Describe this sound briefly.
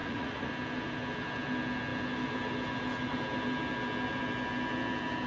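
LeBlond Regal servo-shift engine lathe running under power, a steady mechanical hum with a constant gear whine from its headstock and feed gearing.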